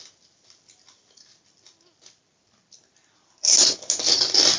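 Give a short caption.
Crisp, hollow golgappa (pani puri) shells being bitten and chewed.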